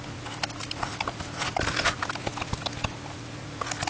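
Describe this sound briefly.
Hard plastic housing of a Siemens VDO BSM fuse box being pried and broken apart: irregular cracks, snaps and clicks of plastic and tool, over a steady low hum.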